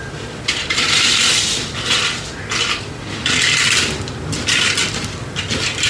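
Gravel crunching and scraping in irregular bursts, each under a second or so, over a low steady rumble.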